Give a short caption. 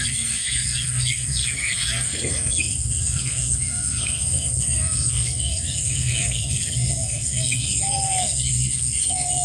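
Morning bird chorus of many fast high chirps over a steady high-pitched drone.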